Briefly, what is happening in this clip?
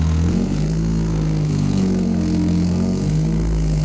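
Race-prepared Peugeot 206's four-cylinder petrol engine idling, blipped several times so the note rises in revs and drops back to idle.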